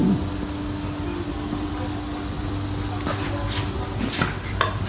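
Steady low hum, with a few light clicks and knocks between about three and five seconds in as a long metal rod sets a red-hot pot, fresh from the kiln, down on a board.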